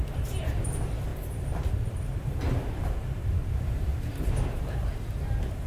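Takao-san cable car running on its track, heard from inside the cabin as a steady low rumble, with indistinct passenger voices over it.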